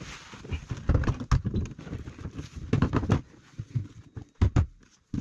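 Irregular knocks, bumps and scrapes of a Baxi gas boiler's casing against its wall bracket and the wall as it is lifted and hung in place, the sharpest knocks about four and a half seconds in.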